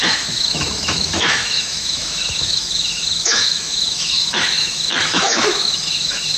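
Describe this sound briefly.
Steady high-pitched insect chirring in forest, with many short sharp clicks and snaps scattered throughout.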